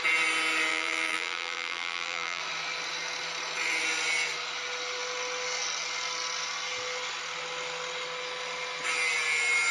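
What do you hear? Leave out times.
Corded angle grinder sharpening a dull steel lawn mower blade. The motor whines steadily throughout, and the sound gets louder and harsher whenever the disc bites the edge.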